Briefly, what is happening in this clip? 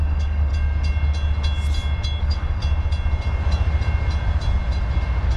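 Diesel freight locomotive approaching with a steady low engine rumble, sounding its multi-chime air horn in the grade-crossing pattern: two long blasts, a short one.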